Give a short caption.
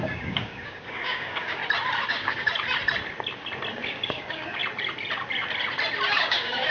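Caged budgerigars and finches chattering and warbling: a continuous, busy twitter of many short, quick calls that swells and eases in loudness.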